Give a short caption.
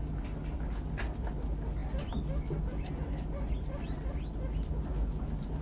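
A rabbit and guinea pigs munching leafy greens: faint scattered crunches and leaf rustles over a steady low hum.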